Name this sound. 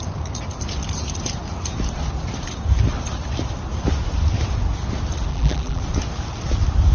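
ambience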